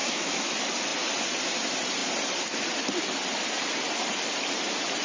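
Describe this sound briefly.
Shallow rocky stream rushing and splashing over stones close by: a steady, even water noise.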